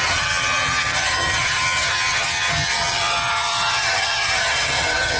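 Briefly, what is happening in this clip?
Braun 6-in-1 electric shaver running with a steady buzz during a quick clean-up shave, its pitch wavering up and down as it is worked.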